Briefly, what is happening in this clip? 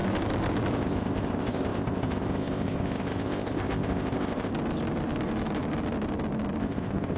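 Space Shuttle Discovery's solid rocket boosters and main engines firing during ascent: a loud, steady rocket noise with no let-up.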